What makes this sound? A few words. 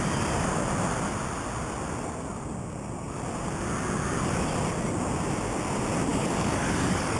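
wind noise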